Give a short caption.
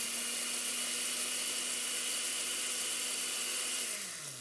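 Countertop blender running at high speed, blending a chocolate frappé of milk, cocoa and ice.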